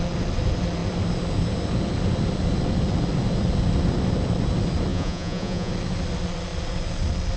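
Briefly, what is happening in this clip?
Multirotor camera drone's motors and propellers running steadily, heard from its onboard camera: a constant whine made of several high steady tones over a rough low rumble.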